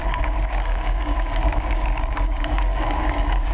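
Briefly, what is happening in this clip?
Bicycle tyres rolling over a gravel track with wind buffeting the camera microphone: a steady, loud rumble.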